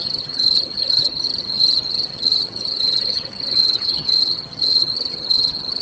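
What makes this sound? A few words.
insect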